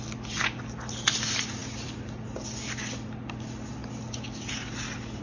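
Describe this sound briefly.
Glue stick rubbing over paper and dry, brittle dictionary paper rustling as it is pressed down and handled: a handful of short scrapes and crinkles.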